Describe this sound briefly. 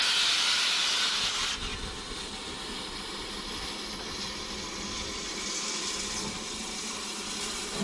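A steam locomotive venting steam.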